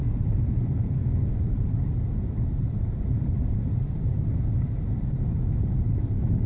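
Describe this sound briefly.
Steady low rumble of a vehicle driving on a gravel road, heard from inside the cabin: engine and tyre-on-gravel road noise.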